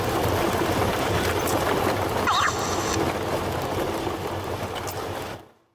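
Off-road 4x4 driving over a rough gravel track, heard from inside the cab: a steady low rumble of engine, tyres and suspension on stones. It fades out to silence about five and a half seconds in.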